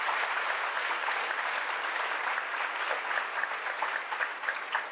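Audience applauding, many hands clapping at once; the clapping thins out and dies away near the end.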